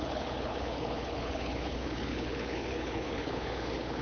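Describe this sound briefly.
Radial engine and propeller of a Yak aerobatic trainer droning steadily in cruise flight, heard from inside the cockpit.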